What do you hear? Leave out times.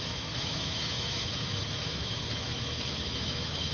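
Steady high-pitched hiss that does not change.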